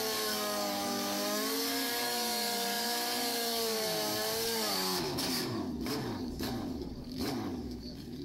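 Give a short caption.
Drag-racing motorcycle doing a burnout: the engine is held at high, wavering revs while the rear tyre spins on the wetted track, with a loud hiss from the spinning tyre.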